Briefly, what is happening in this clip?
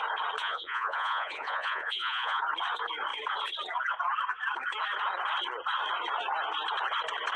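Played-back recording of a conversation, the voices muffled, thin and noisy with no bass, so the words are hard to make out.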